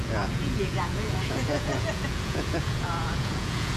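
Steady low rumble of city street traffic, with faint snatches of talk over it.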